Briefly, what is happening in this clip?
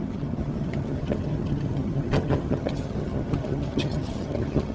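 A car driving slowly, heard from inside its cabin as a steady low rumble.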